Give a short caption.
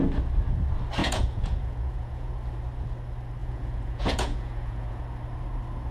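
Movement noise of an airsoft player picking his way between plywood barricades, with sharp knocks and cracks.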